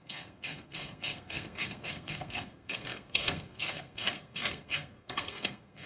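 Screws being turned in through a wood chipper's red steel guard, making short even scraping strokes, about four a second, as each screw is worked down its thread.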